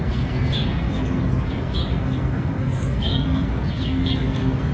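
Small birds chirping, many short high chirps a few times a second, over a steady low hum and rumble.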